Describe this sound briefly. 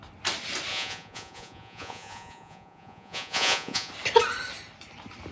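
A dog giving a few short, high whines.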